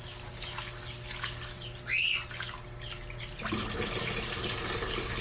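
Tap water running into a plastic pot while rice is washed by hand, the splashing growing fuller a little over halfway through. Birds chirp throughout, with one louder rising-and-falling call about two seconds in.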